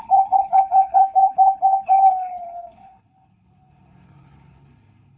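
Zebra dove (Bangkok-type perkutut) cooing: a quick run of about ten short coos, roughly four a second, sagging slightly in pitch and ending in one longer drawn-out note about two and a half seconds in.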